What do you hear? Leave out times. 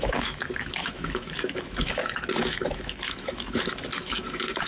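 Folding bike rolling over a gravel path.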